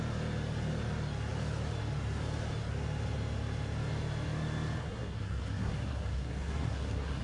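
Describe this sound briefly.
Side-by-side UTV engine running steadily at about 4,650 rpm while cruising, heard from the open cab at the driver's seat.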